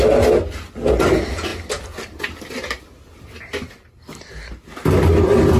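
Knocks, clicks and rubbing of metal pipe fittings being handled and pushed into place on a gas boiler. A much louder sound cuts in near the end.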